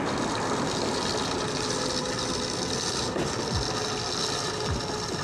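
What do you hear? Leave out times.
Push broadcast spreader (Echo RB-60) rolling over wet asphalt while it spreads rock salt: its gear drive rattles and clicks over a steady hiss of flung salt. The sound fades steadily as the spreader moves away, with a few sharp ticks along the way.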